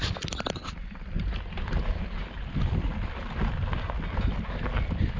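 Wind buffeting the microphone and the low rumble of a mountain bike rolling over a bumpy grass trail, with a few sharp clicks about half a second in.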